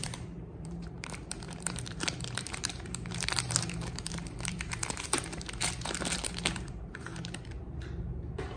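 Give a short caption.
Packaging of a Palmolive soap bar crinkled and torn open by hand.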